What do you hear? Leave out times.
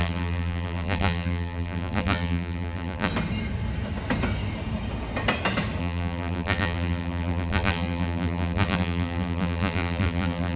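A BNSF freight train of empty intermodal cars rolling steadily past.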